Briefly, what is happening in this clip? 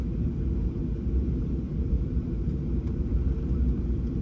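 Cabin noise inside a Boeing 737-800 taxiing after landing: a steady low rumble from the idling engines and the airflow.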